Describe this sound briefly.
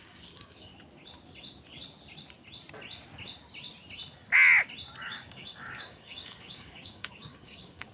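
A flock of house crows cawing while feeding.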